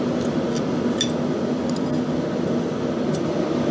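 Steady rushing noise with a low hum from running shop equipment, with a few faint metal clicks. Near the end a steel nail header is set down on the anvil with a ringing clink.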